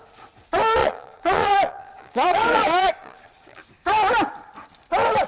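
Coonhound barking treed, standing up against the tree where its quarry is holed up: six loud barks about a second apart, the fourth drawn out longer.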